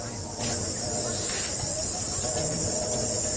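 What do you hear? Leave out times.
Steady high-pitched chirring of insects in the fields.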